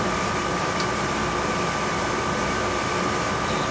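Steady background hiss with a faint, thin, steady whine; no distinct sound event.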